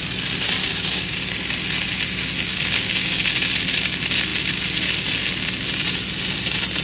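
Sprinkler heads hissing steadily as compressed air blows a mist of leftover water out of the irrigation lines during a blowout. The hiss grows a little louder about half a second in, over a low steady hum.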